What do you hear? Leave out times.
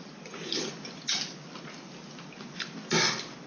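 Metal spoons clinking against ceramic plates and bowls while people eat.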